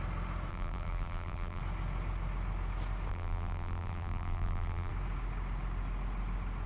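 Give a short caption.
Hino 268's inline-six diesel engine idling steadily.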